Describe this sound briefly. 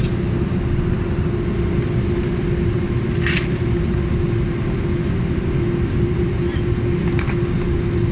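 Airbus A330 jet engines at taxi thrust heard from inside the passenger cabin: a steady rumble with a constant hum, as the airliner taxis onto the runway and lines up for takeoff.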